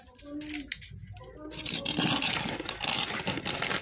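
A hand mixing gram flour (besan) with water in a steel bowl to make batter: a dense, crackly scrunching rustle that starts about two seconds in.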